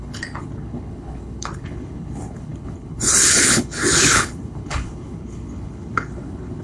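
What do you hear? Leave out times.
A man eating at close range: faint chewing and light clicks of metal chopsticks.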